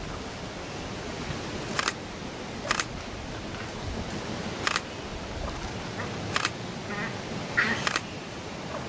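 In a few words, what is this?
camera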